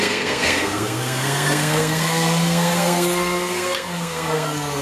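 Asanzo BF-400S food processor's 450 W motor, fitted with its juicer attachment, switched on with a click and whirring up in pitch. After another click about three and a half seconds in, its pitch slowly sinks.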